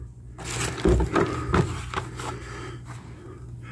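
Cardboard shipping box and packaging handled by hand: the flap pushed back and contents rummaged through, giving a few short scrapes, rustles and taps in the first half, then fading to faint handling noise.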